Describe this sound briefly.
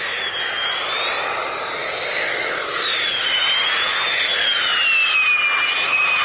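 General Dynamics F-111's twin TF30 turbofan engines on landing approach, gear down.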